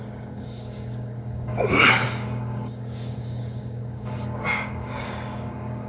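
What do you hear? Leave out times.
A man breathing hard and gasping with the effort of doing sit-ups.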